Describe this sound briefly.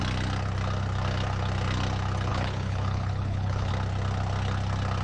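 A 45 hp utility tractor's diesel engine running steadily as the tractor is driven.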